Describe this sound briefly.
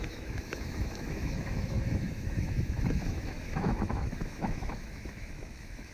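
Mountain bike riding fast downhill on a dirt singletrack: a continuous rumble of tyres over dirt and dry leaves, with frequent clicks and knocks as the bike rattles over bumps, and wind buffeting the microphone.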